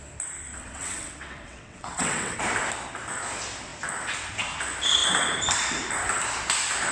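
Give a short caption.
Table tennis rally: a celluloid ball clicking off paddles and bouncing on the table in quick succession, with people's voices in the background.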